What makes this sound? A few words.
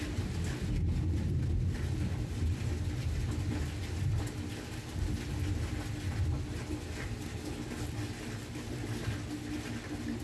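thunderstorm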